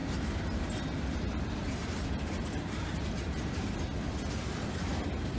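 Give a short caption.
Freight train of open hopper cars rolling past at a crossing: a steady low rumble of steel wheels on rail, with frequent irregular clicks and clanks as the wheel trucks pass over rail joints.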